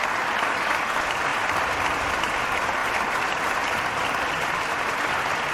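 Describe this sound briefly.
Applause.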